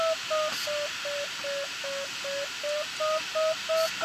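Glider's audio variometer beeping about three times a second, the sound of the sailplane climbing in a thermal. The beep pitch sinks through the first half and rises again near the end, as the climb rate weakens and then strengthens. Steady airflow hiss runs underneath.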